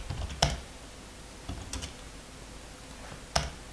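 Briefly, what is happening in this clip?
Typing on a computer keyboard: a run of soft, scattered keystrokes.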